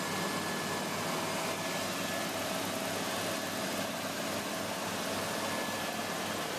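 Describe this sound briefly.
Helicopter in steady cruise heard from inside the cabin: the turbine engine and rotor running loud and even, with a fast rotor beat underneath and a thin steady whine above.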